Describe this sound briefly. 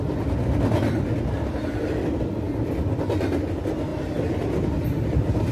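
Double-stack intermodal freight train passing close by at about 60 mph: a steady rumble and clatter of steel wheels on rail as the cars roll past, with scattered sharp clicks and a few brief, faint high wheel squeals.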